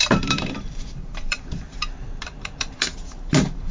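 Light clicks, taps and clinks of gloved hands handling trading cards, plastic card holders and packaging on a table, with louder knocks just after the start and about three and a half seconds in.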